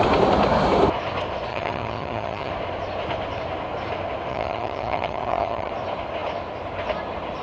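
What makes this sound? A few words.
train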